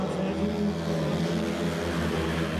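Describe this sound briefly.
Speedway bikes' 500 cc single-cylinder methanol engines running flat out as the pack races round the track.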